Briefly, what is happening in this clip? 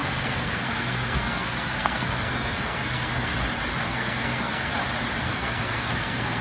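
Steady traffic noise in a city street, with a low, even hum running under it.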